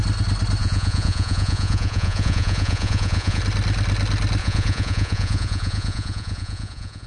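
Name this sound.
motorcycle engine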